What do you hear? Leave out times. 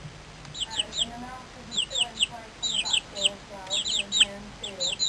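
Young chickens peeping.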